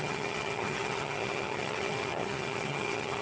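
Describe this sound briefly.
Vacuum cleaner running steadily, its hose sucking dust off a wooden speaker baffle board.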